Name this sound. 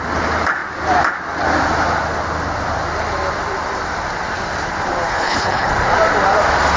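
traffic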